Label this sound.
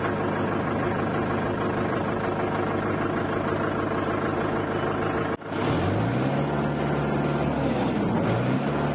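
tractor engine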